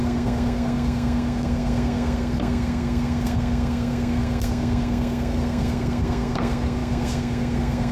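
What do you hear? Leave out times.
A steady machine hum, like a fan or cooling unit running, holds one constant tone. Over it come a few faint clicks and knocks from knife and hand work on a plastic cutting board.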